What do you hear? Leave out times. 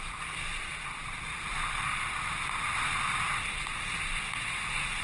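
Kiteboard planing fast across choppy water: a steady rush of water and wind, with a few sharp knocks from chop or spray hitting the camera.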